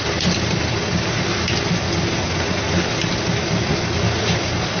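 A knife cutting a set gram-flour slab into small pieces, its blade clicking sharply against the plate four times, about every second and a half, over a faint steady hiss.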